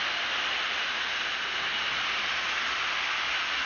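Steam locomotive standing and blowing off steam: a steady, loud hiss.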